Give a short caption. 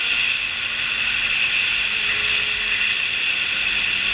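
Motorcycle engine under way with a steady rush of wind past the microphone.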